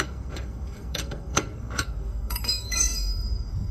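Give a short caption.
A 22 mm spanner is working a stretcher's swivel caster stem loose, giving repeated sharp metallic clicks and ticks as the wrench turns and is reset on the nut.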